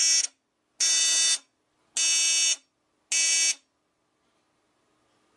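Piezo buzzer of a 555-timer shadow detector circuit sounding four shrill beeps of about half a second each, roughly a second apart, then falling silent.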